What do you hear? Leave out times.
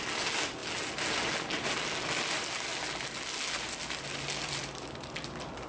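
Plastic mailer bag and the plastic-wrapped clothes inside it crinkling and rustling as they are handled and pulled out, a continuous run of small crackles.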